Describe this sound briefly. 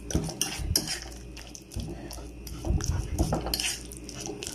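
Metal fork mashing ripe bananas in a plastic bowl: an uneven run of quick clicks, taps and scrapes as the tines hit the bottom and sides of the bowl.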